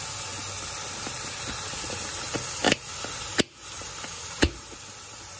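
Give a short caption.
Tap water running into a stainless steel sink while green mussels are washed and cleaned.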